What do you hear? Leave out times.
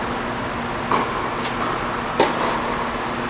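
Tennis rally on an indoor hard court.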